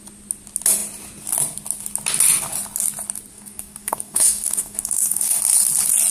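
Thin clear plastic wrap on a small cardboard toy box being picked at and peeled off: a few separate sharp crackles, then continuous crinkling from about halfway through.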